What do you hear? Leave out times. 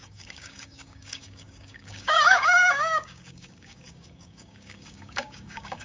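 A small brush scrubbing model-car parts in a basin of soapy water.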